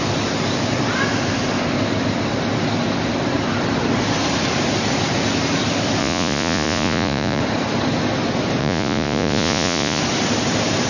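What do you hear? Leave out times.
U-shaped drinking straw carton packing machine and the straw machinery around it running: a steady mechanical din.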